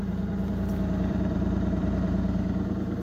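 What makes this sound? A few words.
car engine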